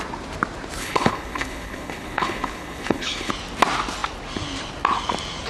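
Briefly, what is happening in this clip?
Tennis rally on a hard court.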